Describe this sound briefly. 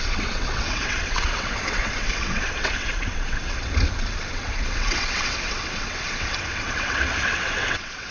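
Fast river water rushing and splashing around a whitewater kayak, heard close up from the boat, with paddle strokes in the water.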